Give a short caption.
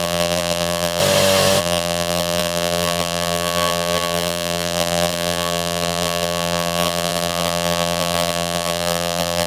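Stihl MS381 two-stroke chainsaw with a 36-inch welded bar ripping a log lengthwise along the grain, running under load. Its engine note sags and recovers several times as the chain bites. The owner puts this down to cutting at too low revs, which let the chain grab.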